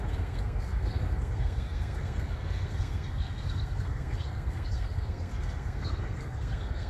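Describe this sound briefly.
Eurasian tree sparrows chirping faintly now and then, short scattered calls over a steady low rumble.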